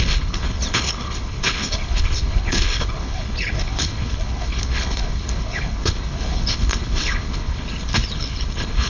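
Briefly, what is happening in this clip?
Hand hoe chopping into the soil, dozens of sharp strikes at an uneven pace.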